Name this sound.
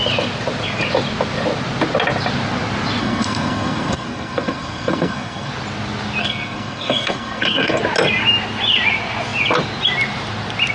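socket ratchet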